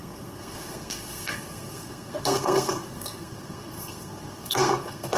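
Light clicks and taps of a paintbrush and painting gear handled against a paint palette and tray: two faint clicks about a second in, a small cluster mid-way, and the loudest pair of taps near the end.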